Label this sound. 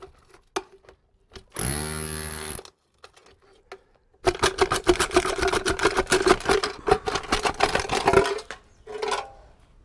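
flue pipe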